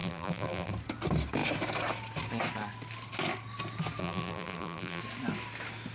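Plastic accessory bags crinkling and parts knocking against the hollow plastic tank of a battery-powered knapsack sprayer as they are taken out of its filler opening: a run of irregular rustles and knocks.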